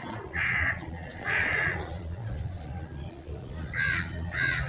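A bird calling outdoors: three harsh calls about a second apart, then two more close together a little past the middle.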